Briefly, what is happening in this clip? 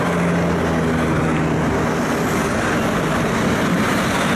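Tram running along its tracks, heard from on board: a steady rumble of wheels on rails with a steady hum from the running gear.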